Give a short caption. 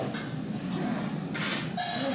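Children playing homemade percussion made from found garbage and plastic containers: irregular clattering, rattling and knocking.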